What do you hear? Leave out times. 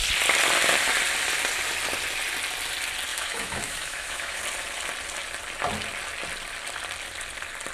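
Fresh basil leaves frying in very hot oil in a pan: a steady sizzle, loudest as the leaves go in and slowly dying down as they fry. A few light knocks of a wooden spatula against the pan.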